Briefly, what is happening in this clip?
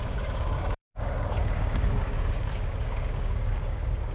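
Massey Ferguson 35X's 2.5-litre three-cylinder Perkins diesel running steadily under load, pulling a two-furrow mounted plough through the soil.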